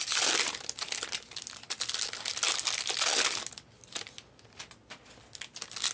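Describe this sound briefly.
Foil trading-card pack wrappers crinkling and tearing as packs are opened and handled. The crinkling comes in repeated short bursts.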